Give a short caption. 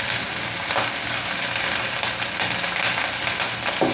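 Garlic, onion and green chilies sizzling in hot oil in a nonstick pan while being stirred, the spatula scraping and tapping against the pan now and then in short clicks over a steady frying hiss.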